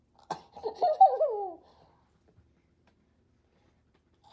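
A girl laughing: one short burst of high giggles about a second in, its pitch sliding down, muffled behind the hands over her face.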